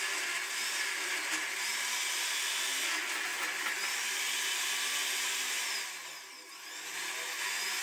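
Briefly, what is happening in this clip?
Countertop jug blender running, churning a thick chickpea and avocado hummus mixture.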